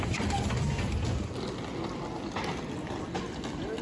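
Background noise while walking out through metro ticket barriers: a low rumble that fades after about a second and a half, with a few short clicks near the start.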